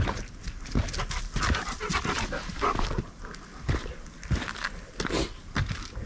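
Footsteps on a dirt and rock forest trail, about one step a second, with breathy noise between the steps.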